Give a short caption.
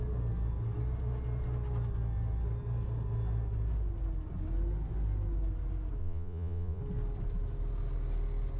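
Concrete mixer truck's diesel engine heard from inside the cab, running with a steady low rumble as the truck rolls slowly, its pitch wavering a little now and then.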